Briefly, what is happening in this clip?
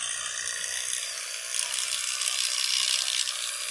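Electric toothbrush buzzing steadily while held against a cat's teeth.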